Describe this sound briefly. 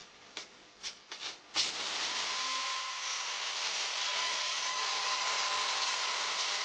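Steel chain links clicking and clinking as the chain is handled on a flat steel bar.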